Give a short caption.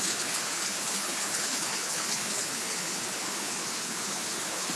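A steady, even rushing hiss with no distinct sounds standing out from it.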